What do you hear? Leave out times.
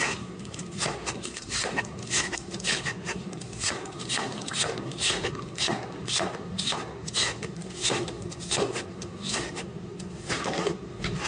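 A steel cleaver chopping green onions on a thick wooden cutting board.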